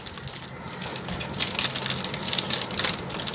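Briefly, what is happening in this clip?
Clear plastic packaging crinkling and crackling in irregular bursts as it is torn open and the small plastic-wrapped packs of air-dry clay inside are pulled out and handled.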